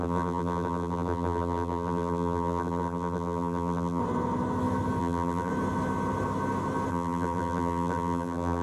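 Olympia ice resurfacer running steadily as it is driven over the ice: a constant machine drone with steady high whines on top, one of which drops out near the end.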